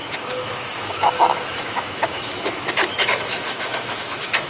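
Scattered light clicks and taps of a new pleated paper air filter element being handled and pressed into the plastic filter box of a lawn tractor engine, with one sharper click about two and a half seconds in.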